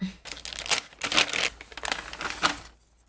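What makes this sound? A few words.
plastic wrapper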